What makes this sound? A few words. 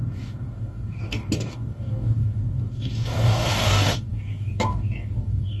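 ambience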